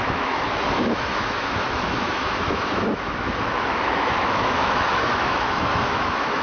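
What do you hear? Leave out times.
Wind rushing over an action camera's microphone on a moving bicycle, mixed with road traffic from cars and trucks passing in the next lane.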